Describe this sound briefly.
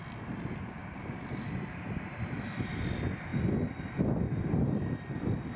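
Airbus A319-112's CFM56 turbofan engines at low taxi power: a steady jet rush with several high whining tones that drift slightly in pitch as the airliner rolls.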